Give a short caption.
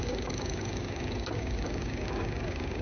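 Foosball game in play: plastic player figures knocking the ball and rods clacking in scattered sharp clicks.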